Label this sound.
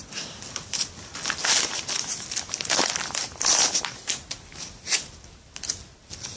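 plastic sleeves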